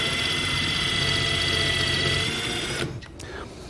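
Cordless drill running at steady speed with a spring-loaded self-centering hinge bit, drilling a pilot hole into plywood through a countersunk hole in an aluminium T-track: a steady motor whine that stops about three seconds in.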